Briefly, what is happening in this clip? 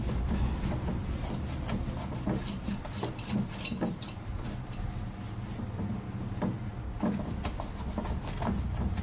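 A cloth rag rubbing and wiping over an air cooler's blower housing, with scattered small knocks and taps, over a steady low rumble.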